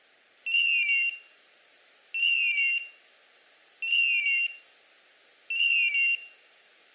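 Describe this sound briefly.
Beeper collar on a pointing setter sounding its point-mode signal.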